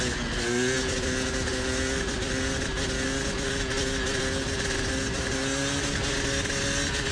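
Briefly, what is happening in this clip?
Sherco 300 two-stroke supermoto engine accelerating hard up through the gears, its pitch climbing and dropping back at each upshift.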